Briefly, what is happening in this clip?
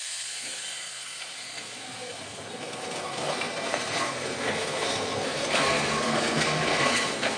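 Manx Electric Railway Car 1, a Victorian electric tramcar, running along narrow-gauge track.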